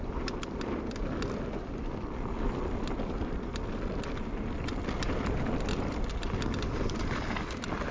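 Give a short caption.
Mountain bike riding fast down a dirt forest singletrack: a steady rush of tyre and trail noise with frequent rattles and clicks from the bike as it runs over bumps.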